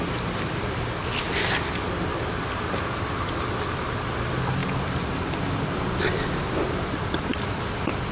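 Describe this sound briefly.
Insects chirring steadily throughout.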